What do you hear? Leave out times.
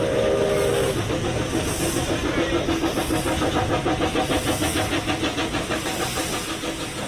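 Ffestiniog Railway George England saddle-tank locomotive No 2 Prince hauling a narrow-gauge train past.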